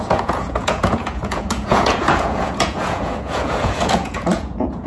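Irregular clicks and rustles of a packaging box being handled and opened. The sounds die down near the end.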